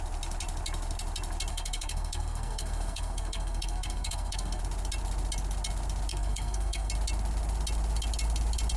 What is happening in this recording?
reel to reel tape machine start stop rewind nice end
machine, reel, rewind, start, stop, tape